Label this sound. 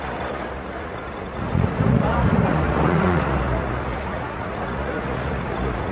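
vehicle engine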